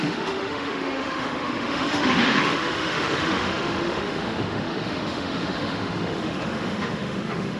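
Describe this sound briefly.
Street ambience: a steady low rumble of passing vehicles.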